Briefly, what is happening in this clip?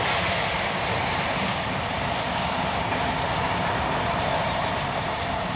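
An electric-hauled passenger train passing: a red SBB electric locomotive with a rake of intercity coaches rolling on the rails.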